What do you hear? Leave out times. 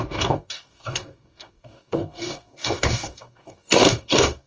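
Metal hooks and threaded rod of a coil spring compressor scraping and knocking against a car's coil spring as it is positioned by hand. A string of irregular rubs and clunks.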